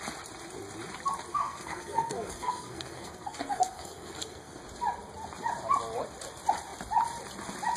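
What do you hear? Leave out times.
Short clucking calls repeated irregularly, typical of barnyard chickens, over a light crackle of sheep and dog feet scuffling through dry leaf litter.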